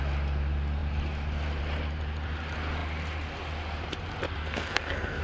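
Steady low engine drone from the race convoy's motor vehicles, mixed with the rushing noise of a line of road cyclists riding close past. A few sharp clicks come about two-thirds of the way in.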